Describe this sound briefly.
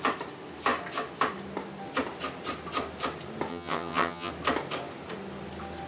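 Kitchen knife chopping on a wooden cutting board.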